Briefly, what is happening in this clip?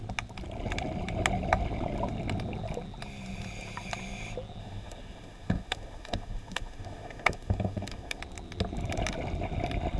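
Underwater sound of a scuba diver breathing through a regulator.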